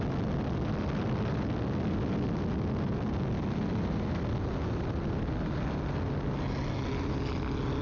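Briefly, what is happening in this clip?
Formula Ford race car running at speed: a steady roar of engine, wind and tyre noise.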